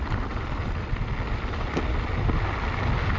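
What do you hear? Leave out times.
Wind buffeting the microphone on a mountain bike going fast downhill, with a constant low rush and the tyres and frame rattling over a rocky trail in short knocks.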